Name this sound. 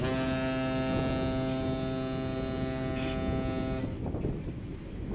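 ship horn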